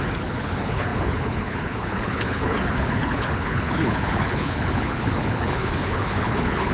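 Steady road traffic noise from passing cars.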